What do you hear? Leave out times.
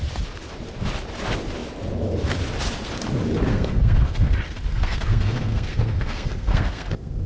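Rumble and irregular knocks from a camera strapped to a dog's back harness as the dog moves about, with wind buffeting the microphone.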